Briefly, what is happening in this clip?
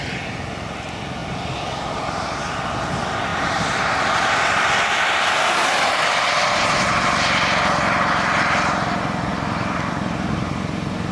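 A vehicle passing by.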